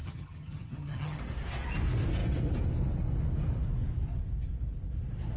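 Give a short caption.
A train running on the rails.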